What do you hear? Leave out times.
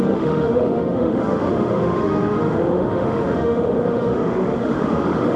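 Motorcycle engine running at road speed.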